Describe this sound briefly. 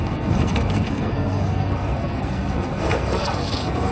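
A steady low mechanical rumble.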